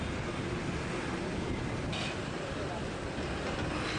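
Road traffic noise heard from a moving vehicle: a steady low rumble and hiss, with one brief sharp high sound about two seconds in.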